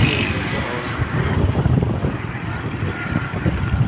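Wind buffeting the microphone over a steady rumble of road and traffic noise from riding a motorbike.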